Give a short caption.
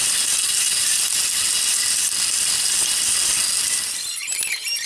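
Drill press running, its bit drilling holes through the thin plastic sides of channel letters.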